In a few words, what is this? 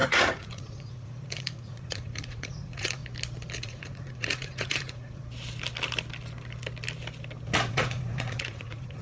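plastic packet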